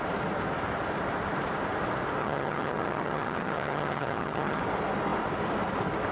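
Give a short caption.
Road and wind noise inside a car driving on a highway, a steady rushing that grows gradually louder as the car picks up speed.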